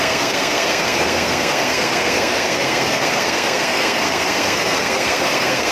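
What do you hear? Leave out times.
Shallow river rushing steadily over rocks and small rapids.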